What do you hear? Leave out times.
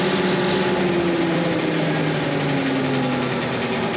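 Caterpillar C18 turbocharged inline-six diesel in an industrial generator set running at a steady speed.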